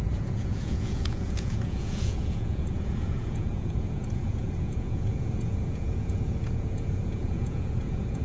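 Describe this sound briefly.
A taxi on the move: a steady low rumble of road and engine noise inside the car.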